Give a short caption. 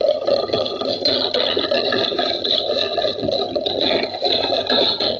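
Wire whisk beating eggs with chopped onion in a plastic bowl.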